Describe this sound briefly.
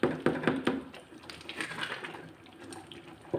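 A spatula stirring thick, hot gajrela (carrot, rice and milk pudding) in a kadhai: wet squelching and scraping.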